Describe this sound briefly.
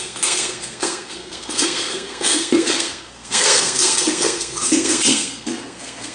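Malamute puppy working at an empty plastic Jif peanut butter jar on a concrete floor. Irregular scrapes, knocks and rattles come from the jar as it is pawed and pushed about, mixed with licking at the jar.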